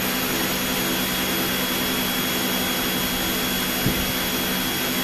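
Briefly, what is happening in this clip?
Steady whooshing hum of a laboratory blower.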